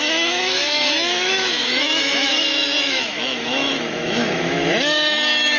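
Several RC cars' motors revving up and easing off over and over, their pitches rising and falling and overlapping one another.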